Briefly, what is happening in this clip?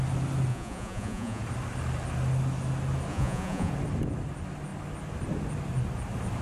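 Diesel locomotive engine of a slow-moving freight train running with a steady low hum.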